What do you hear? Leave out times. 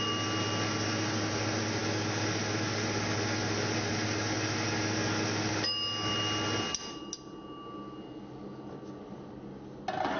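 Restored vintage gas pump running, its counter wheels driven by an electric gear-reduction drill.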